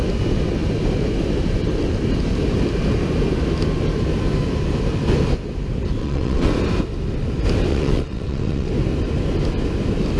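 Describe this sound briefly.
Motorcycle under way at road speed, heard from a camera on the fairing: heavy wind rush on the microphone over the engine running steadily.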